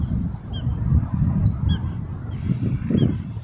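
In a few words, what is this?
prairie dog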